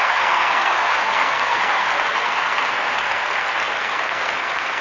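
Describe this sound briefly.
Steady applause of many people clapping.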